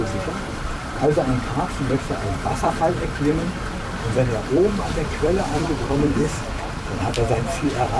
a tourguide explains that a Japanese garden should be looked as a 3D landscape image and that it normally conveys a legend. He also mentions the meaning of particular elements - depending on the lay out and direction of the grooves raked in the fine stones on the ground some elements represent a living creature and other inanimate objects.
Berlin, Germany